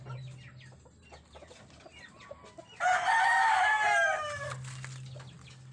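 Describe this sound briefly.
Gamefowl roosters crowing: four long crows one after another.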